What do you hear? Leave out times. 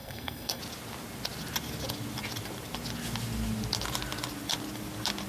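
Hobby knife trimming thin vacuum-formed plastic against the edge of a paper body tube in a series of small cuts: irregularly spaced sharp clicks as the blade bites through the plastic.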